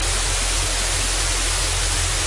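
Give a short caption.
Loud, steady static hiss with a low hum beneath it, unchanging throughout; no puppy, dog or handling sound stands out from it.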